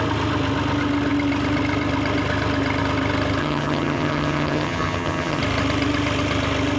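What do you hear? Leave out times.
Massey Ferguson 240 tractor's three-cylinder diesel engine running steadily as the tractor drives across the field, heard close up from the driver's seat.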